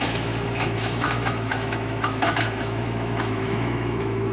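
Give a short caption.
Kubota K008-3 mini excavator's diesel engine running steadily, with scattered sharp cracks and knocks as its bucket rips bushes and roots out of the ground.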